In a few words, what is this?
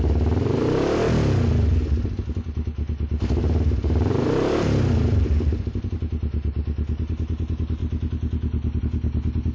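motorcycle engine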